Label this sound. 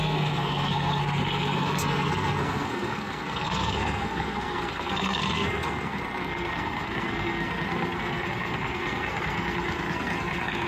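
bulldozer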